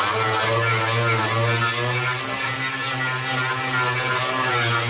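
Ryobi angle grinder fitted with an Arbortech carving wheel, grinding into the edge of a walnut slab to shape a natural edge. A steady motor hum under a rasping cutting noise, its pitch wavering as the wheel bites into the wood.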